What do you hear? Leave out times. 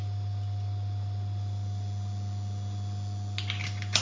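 Touch controls of a glass-top electric hob beeping several times, short high beeps.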